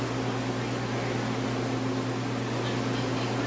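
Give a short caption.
MARTA rapid-transit railcar standing at the platform with its doors open, its on-board equipment giving a steady low hum with a fainter higher tone that comes and goes.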